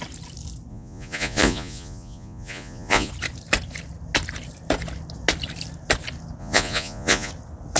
Sound effects > Human sounds and actions
FEETHmn-Samsung Galaxy Smartphone, CU Cold Puddle, Splashes Nicholas Judy TDC
Footsteps on a cold puddle with splashing.